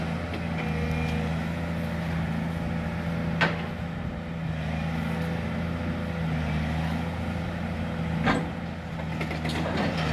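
Volvo long-reach demolition excavator's diesel engine running steadily as it works, with two sharp cracking impacts, one about three and a half seconds in and one near the end.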